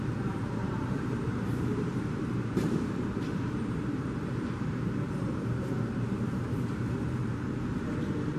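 Airbus A330 airliner taxiing close by: a steady low jet-engine rumble with a constant hum underneath.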